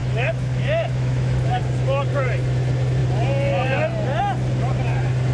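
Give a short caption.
Steady drone of a single-engine light aircraft's engine heard inside the small cabin in flight, with voices talking over it.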